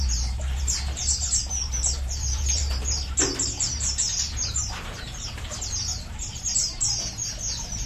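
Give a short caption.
A flock of small aviary birds chirping constantly, many short high chirps overlapping, with a few brief soft thumps scattered through and a low steady hum underneath.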